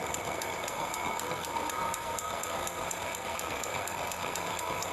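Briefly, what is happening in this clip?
Sailrite LSZ-1 Ultrafeed portable walking foot sewing machine stitching through two layers of upholstery leather, with an even, rapid needle tick over its motor's whine.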